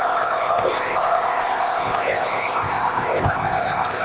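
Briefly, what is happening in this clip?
Crowd of spectators and players shouting and cheering together, many voices at once, in celebration of a score in a rugby match.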